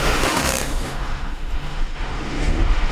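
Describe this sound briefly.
Several motocross bikes riding a dirt track, their engines revving up and down with the pitch repeatedly rising and falling as the riders work the throttle.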